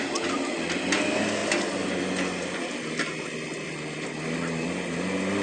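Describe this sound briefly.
JCB backhoe loader's diesel engine running and revving under load as the machine pushes soil with its front bucket, its pitch rising and falling.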